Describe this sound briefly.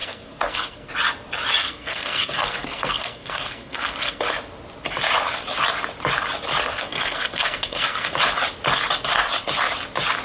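Wooden spoon beating thick butter-sugar-molasses batter by hand in a mixing bowl: quick, rhythmic scraping and knocking strokes against the bowl's side.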